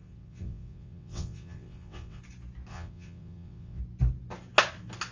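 Scattered clicks and light knocks of a plastic strawberry clamshell being handled while strawberries are dropped into a bowl of water, with a sharp click about four and a half seconds in and a couple of dull thumps. A low steady hum runs underneath.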